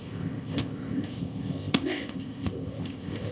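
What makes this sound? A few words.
bleat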